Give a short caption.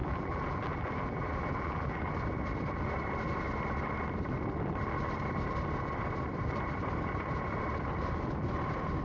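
BMW R1250GS boxer-twin motorcycle riding at a steady speed, the engine holding an even pitch under wind rushing over the microphone.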